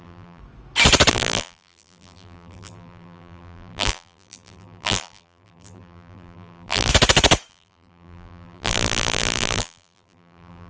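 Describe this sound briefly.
Arcturus AR-15 polymer airsoft electric gun with an SHS high-torque motor on a 7.4 V LiPo, firing.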